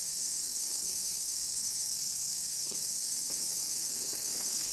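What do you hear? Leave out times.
A steady, high-pitched drone of insects in the summer woods.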